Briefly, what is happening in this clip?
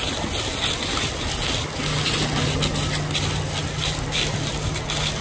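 Shar-pei dogs' paws shuffling and rustling through dry leaf litter and undergrowth, a scatter of small crackles and rustles.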